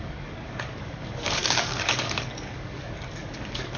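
Crunching of traditional-style potato chips being bitten and chewed, with the foil chip bag crinkling. The crunching is densest about a second in, with a few sharp crackles near the end.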